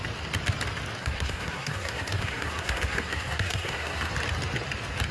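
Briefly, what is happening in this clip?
HO scale model autorack cars rolling steadily along the track, a continuous low rumble with fine rapid clicking and clatter from the wheels on the rails.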